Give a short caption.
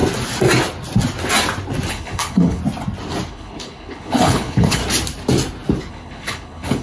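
White foam packing blocks and a cardboard box being handled: irregular rubbing and rustling with short squeaks and light knocks as the blocks are pulled out and set aside.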